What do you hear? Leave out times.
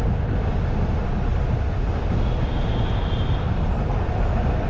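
Continuous road and traffic noise from a bike ride through city streets: a steady rumble, heaviest in the low end.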